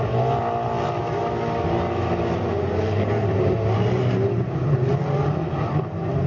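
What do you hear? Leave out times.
Several dirt-track race cars, old small hatchbacks, running hard together. Their engines rise and fall in pitch as the drivers accelerate and lift around the track, with several engines overlapping.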